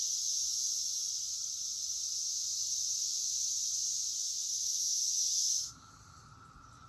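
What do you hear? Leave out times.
Chorus of periodical cicadas.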